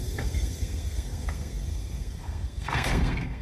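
A door being moved: one short, loud rush of noise lasting about half a second near the end, after a few faint ticks.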